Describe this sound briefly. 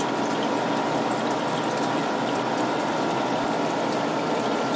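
Aquarium filter water trickling steadily into the tank, with faint scattered drip ticks and a faint steady hum.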